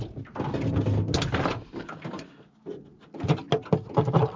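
Handling noise, then a run of short knocks and clatters from about three and a half seconds in as the split plastic lid of a cooler is lifted open.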